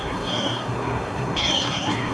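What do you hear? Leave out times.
Swallow-tailed kites calling: a long series of short, high whistled notes, repeated on and off through most of the stretch.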